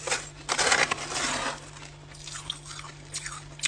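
Powdery freezer frost being scraped loose and gathered. Several scraping strokes come in the first two seconds, the longest about a second in, followed by a few faint crackles of the frost.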